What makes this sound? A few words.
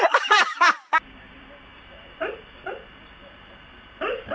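dog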